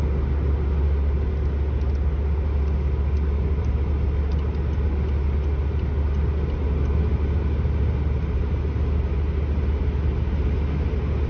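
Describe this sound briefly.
Steady low road rumble inside a Subaru WRX's cabin as it cruises at highway speed: tyre and engine noise with no changes.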